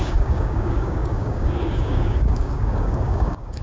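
Wind rumbling on the microphone in open parkland at night: a low steady rumble with a brief louder gust about halfway through.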